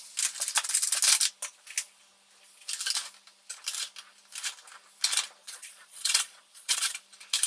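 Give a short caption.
Paper bag of plain flour crinkling and rustling as it is handled, opened and tipped to pour flour into a plastic bowl on kitchen scales: many short, irregular rustles and taps.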